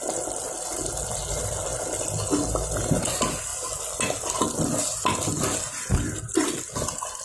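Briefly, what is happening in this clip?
Steel ladle stirring mutton curry in an aluminium pressure cooker.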